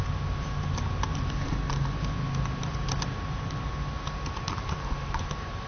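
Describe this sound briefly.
Typing on a computer keyboard.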